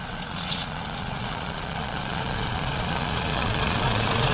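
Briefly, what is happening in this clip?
Small engine of a motorized towing unit (snow tug) running under way as it sets off hauling a loaded sled.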